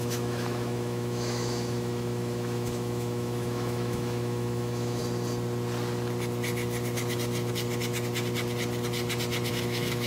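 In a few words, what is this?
paintbrush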